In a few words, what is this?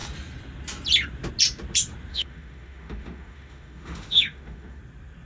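budgie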